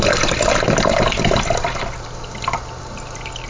Sound effects > Natural elements and explosions
WATRPour Water Pouring, Into Cup Nicholas Judy TDC
Water pouring into plastic cup.
cup, Phone-recording, plastic, pour, water